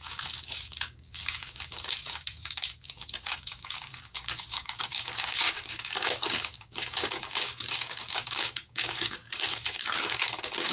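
Crinkly product packaging being handled and unwrapped to take out a lotion bar: quick runs of crackling with a few short pauses.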